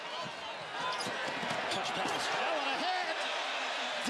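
A basketball dribbled on a hardwood court over the steady noise of an arena crowd.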